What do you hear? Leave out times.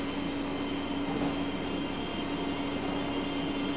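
Double-deck push-pull train pulling out of an underground station, with a DB Class 147 electric locomotive pushing at the rear.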